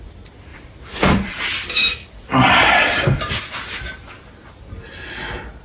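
Hand tools clinking and scraping on a loudspeaker's metal parts while it is being taken apart. There is one sharp clink about half a second in, then a short scraping rattle around two and a half seconds in.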